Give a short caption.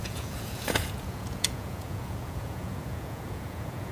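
Hands handling an ultralight tarp and the gear hung inside it.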